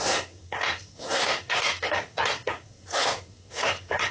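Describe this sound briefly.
A metal utensil scraping and stirring in a metal cooking pan.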